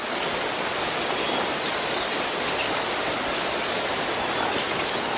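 Steady, even rushing noise with two short high chirps, about two seconds in and near the end.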